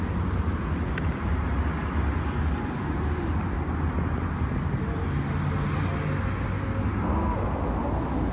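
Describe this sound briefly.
Steady low outdoor background rumble, like distant traffic or wind on the microphone, at an even level throughout.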